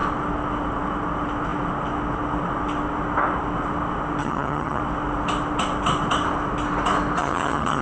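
Sharp metallic clicks and knocks from hand-tool work on a Wärtsilä 46 fuel pump: one near the start, one about three and a half seconds in, then a quick run of about eight in the last three seconds. A steady one-pitch hum runs underneath.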